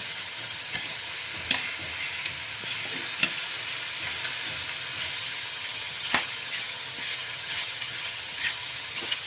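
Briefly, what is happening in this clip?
Pork belly pieces sizzling as they fry in a pan, with steady hissing and sharp clacks of tongs against the pan as the pieces are turned.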